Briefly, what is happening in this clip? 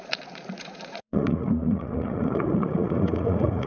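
Underwater sound.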